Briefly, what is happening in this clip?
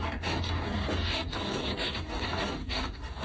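Scissors snipping through a sheet of construction paper: faint, irregular short cuts with soft paper rustle.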